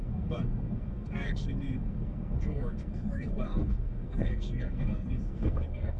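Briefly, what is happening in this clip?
Steady low road and engine rumble inside a car's cabin while driving, with people talking over it.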